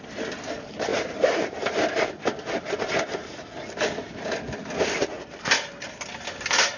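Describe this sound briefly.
Folded stainless-steel grill panels being slid into a fabric carry bag: scraping of metal against metal and cloth, rustling of the bag, and a few light knocks.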